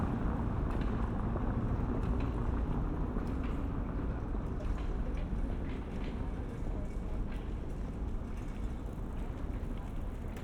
Berlin: Vermessungspunkt Maybachufer / Bürknerstraße - Klangvermessung Kreuzkölln ::: 29.06.2012 ::: 02:12